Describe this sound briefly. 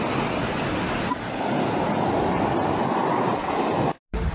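Muddy floodwater torrent rushing down a hillside gully in a steady, loud rush.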